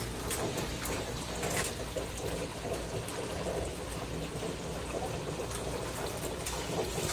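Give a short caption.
A steady rushing noise, like running water, with a handful of short sharp scratches and clicks scattered through it.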